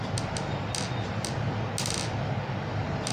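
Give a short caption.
Small beads clinking and clattering against each other and a hard surface: a few light clicks.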